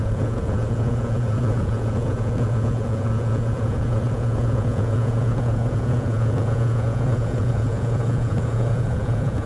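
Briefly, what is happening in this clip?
Motorcycle engine running steadily under way, a loud even drone in sped-up playback.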